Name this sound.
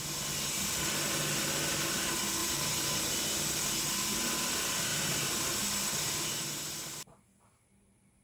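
milling machine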